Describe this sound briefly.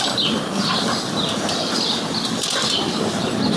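Rustling and flapping of a sheepskin and a wool blanket being handled and tied onto an aluminium stepladder, with a few light knocks scattered through.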